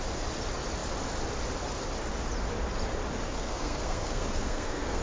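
Ocean surf, a steady low rumble of waves breaking.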